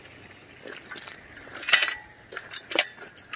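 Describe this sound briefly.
Chain-link gate and its metal latch clicking and clanking several times in quick succession.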